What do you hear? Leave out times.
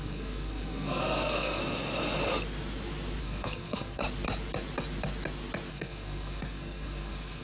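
A man sobbing: a long gasping breath in.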